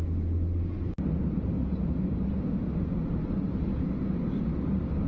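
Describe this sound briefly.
Steady road noise inside a moving car at road speed.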